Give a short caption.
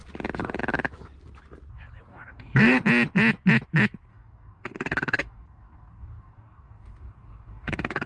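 Loud mallard-style duck quacking.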